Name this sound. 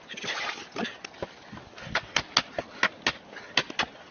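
hammer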